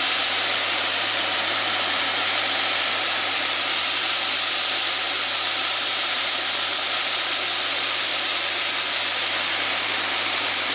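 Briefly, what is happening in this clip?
Vibratory bowl feeder running with a steady low hum from its drive, under a constant dense rattle of steel cylindrical blanks jostling along the steel bowl's spiral track.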